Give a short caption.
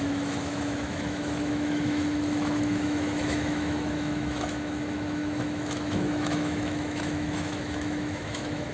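Car park background noise with a steady low hum, and a few light knocks and clicks as shopping bags are loaded into a car boot.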